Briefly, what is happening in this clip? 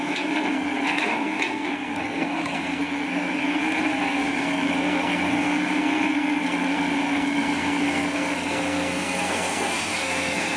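Komatsu PC200 hydraulic excavator's diesel engine running steadily under working load, with a steady whine over it, as the bucket digs and lifts garbage and earth.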